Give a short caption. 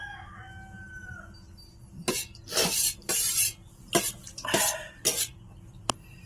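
Steel spoon and ladle scraping and clinking against stainless steel pots, several short strokes in a row, as food is served from them.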